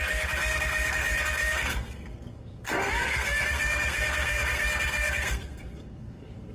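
Kawasaki FD731V liquid-cooled V-twin being cranked by its electric starter in two tries of about two and a half seconds each, with a short pause between. The starter whines steadily and the engine turns over in an even rhythm, but it does not catch and run.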